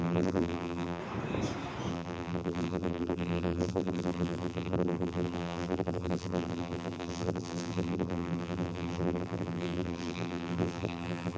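Steady rumbling wind noise on a handheld phone's microphone while walking outdoors, with scattered short knocks from handling and footsteps.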